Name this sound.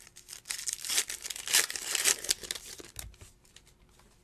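card pack wrapper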